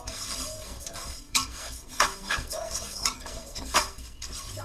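A spatula stirring moong dal that is being dry-roasted in a pan: the grains rustle steadily, broken by about six sharp, irregular scrapes and clacks of the spatula against the pan. This is the roasting stage, where the dal is kept moving until it turns light brown.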